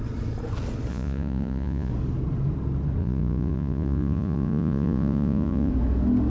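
Bass boat's outboard motor running under way, its pitch rising steadily as it speeds up.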